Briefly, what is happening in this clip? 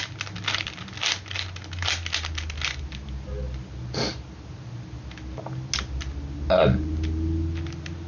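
Dayan Guhong 3x3 speedcube being turned fast by hand: rapid runs of plastic clicks as the layers snap round.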